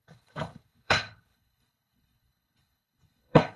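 Sharp knocks on a tabletop as a tarot deck is handled: two about a second in, the second the loudest, and another near the end.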